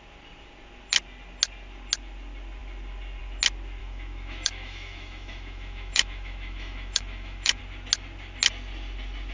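Computer mouse button clicking: about a dozen sharp clicks at uneven intervals, several in quick double-click pairs, over a low steady hum.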